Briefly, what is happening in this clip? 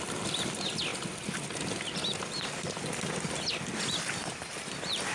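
White Dorper sheep and lambs bleating.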